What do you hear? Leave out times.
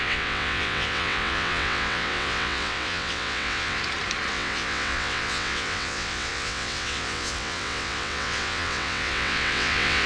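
Small waves washing onto a sandy shore.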